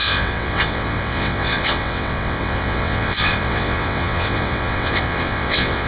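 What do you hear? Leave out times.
Steel CampMaid cooking stand being folded and set down inside a cast iron Dutch oven: scattered light metal clinks and knocks of steel against iron.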